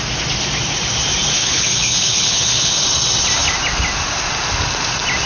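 Outdoor summer insect drone: a steady high hum with a louder buzz that swells up and fades in the middle. A few short chirps come near the end, over a low rumble.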